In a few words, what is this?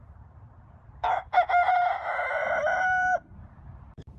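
rooster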